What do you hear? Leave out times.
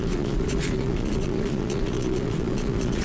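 Sharpie felt-tip marker writing on paper: faint, short scratchy strokes coming one after another.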